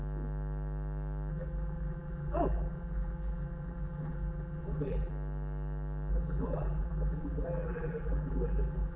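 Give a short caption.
Steady electrical mains hum, a constant buzz made of many evenly spaced tones.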